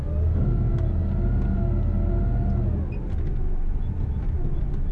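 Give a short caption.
Front-loader rubbish truck's engine revving and its hydraulics whining under load while the forks are worked.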